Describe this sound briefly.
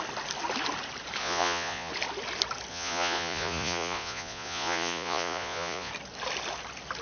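River water lapping and gurgling at the bank: an irregular splashing noise with small ticks and swells.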